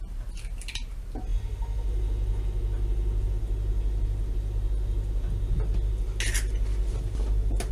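An egg cracked on the rim of a stainless steel mixing bowl about half a second in, followed later by a short clatter and a few light clicks of kitchenware near the end as a wooden spoon is taken up at the bowl. A steady low hum runs underneath from about one and a half seconds in.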